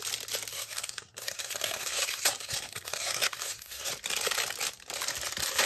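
Stack of square paper envelopes being handled and shuffled: continuous rustling and crinkling with many small sharp ticks.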